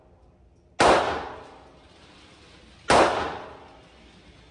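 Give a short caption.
Shots from a Beretta Pico .380 ACP pistol in an indoor range, each a sharp crack with a long ringing echo.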